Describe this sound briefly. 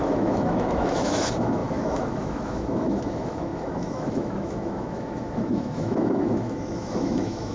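JR West 227 series electric train running on the rails, its steady wheel and track noise heard from inside the front car.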